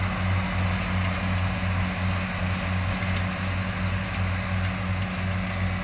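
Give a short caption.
Case IH MX135 tractor's diesel engine running steadily while pulling a Claas Variant round baler through hay windrows.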